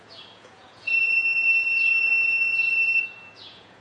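The Arduino current monitor's transistor-driven buzzer gives one steady high beep of about two seconds, starting about a second in. It is the alarm for the measured AC current crossing the 0.2 amp threshold as another bulb is added to the load.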